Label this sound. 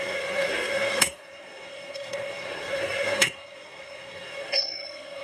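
machine hum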